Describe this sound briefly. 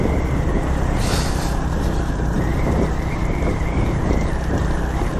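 Suzuki GS150 motorcycle's single-cylinder engine running steadily while riding along a dirt track, with road and wind noise mixed in.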